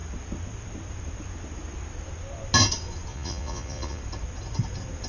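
Bicycle cassette cogs and spacers clinking together as they are fitted onto a Shimano Deore 12-speed cassette by hand: one sharp metallic clink about two and a half seconds in, with a few lighter ticks near the end.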